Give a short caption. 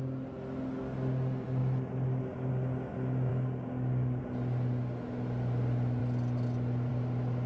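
Steady engine and propeller drone of a small six-passenger plane in cruise, heard inside the cabin.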